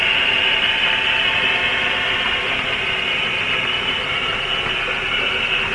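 Model passenger train running past close by on the adjacent track: a steady whirring rumble of its motor and wheels that eases off slightly toward the end.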